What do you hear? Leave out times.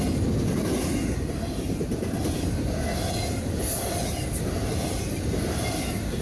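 CSX double-stack container train rolling past at close range.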